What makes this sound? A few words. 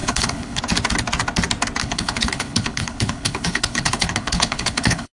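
keyboard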